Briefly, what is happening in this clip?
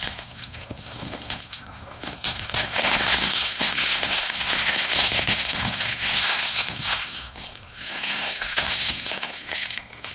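Plastic shrink wrap being torn and peeled off a DVD case, crinkling. It starts as quiet scattered rustles and clicks.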